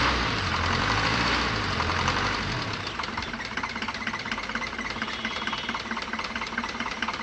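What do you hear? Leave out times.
Hindustan Ambassador car engine running, first run after standing nine years.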